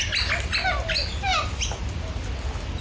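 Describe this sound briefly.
Birds at a feeder.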